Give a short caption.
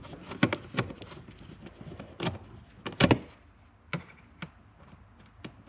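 Irregular clicks, taps and knocks of a screwdriver working at a car's plastic lower dash trim, and of the trim panel being handled and pulled loose.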